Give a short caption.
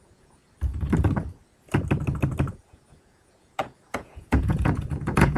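Typing on a computer keyboard.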